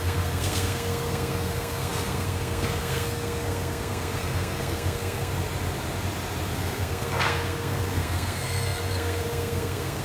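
Flooring-mill woodworking machinery running as boards travel on its feed belt: a loud, steady low drone with a constant hum, and a few short knocks or hisses, the clearest about seven and a half seconds in.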